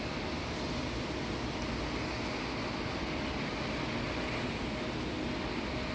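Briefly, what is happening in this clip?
Diesel coaches running and manoeuvring in and out of bus terminal bays, under a steady hiss of rain, with a low engine rumble that swells at times.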